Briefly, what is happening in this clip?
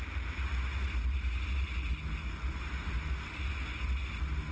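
Heavy wind rumble on the microphone of a camera mounted on a moving car, over steady road and engine noise from a Honda Civic Type R (EK9) cruising; a faint low hum comes and goes a few times.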